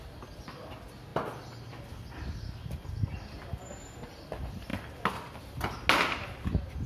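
Irregular sharp knocks of a cricket ball and bat on a tiled courtyard floor, a second or two apart; the loudest and longest comes about six seconds in.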